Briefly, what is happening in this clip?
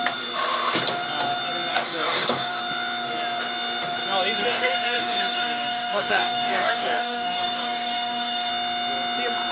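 Coal Iron Works 25-ton hydraulic forging press running, its pump holding a steady hum with a high whine, while it squeezes a hot steel billet square. The sound changes abruptly a few times.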